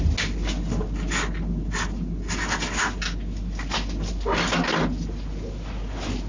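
Pen writing on paper: a few short, faint scratching strokes, the loudest about four and a half seconds in.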